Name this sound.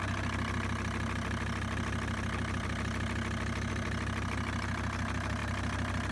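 diesel engine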